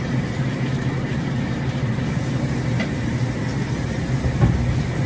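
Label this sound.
faucet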